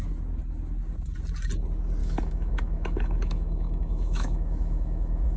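Car engine idling with a steady low rumble through its Corsa aftermarket exhaust, heard from inside the cabin, with scattered light clicks and knocks over it.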